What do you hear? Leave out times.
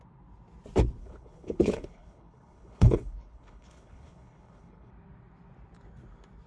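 Handling noises inside a car's cabin: scattered sharp clicks and knocks from interior trim being worked, such as the sun visor and its vanity-mirror cover.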